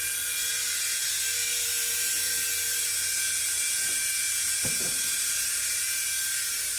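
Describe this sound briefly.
WLtoys V911 fixed-pitch RC helicopter in flight: a steady, high-pitched whine from its small electric motors and spinning rotors.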